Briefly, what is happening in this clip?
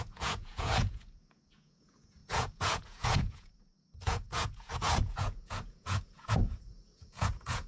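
Repeated scraping strokes, often in quick pairs or short runs, with brief pauses between them. A faint steady high-pitched tone sounds underneath.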